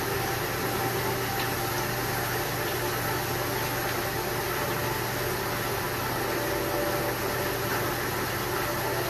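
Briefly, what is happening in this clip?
Jackson commercial dishwasher running its wash cycle: a steady motor hum with an even wash noise.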